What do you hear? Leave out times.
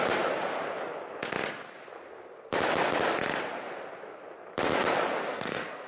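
Thunder Kong XXL firework battery firing.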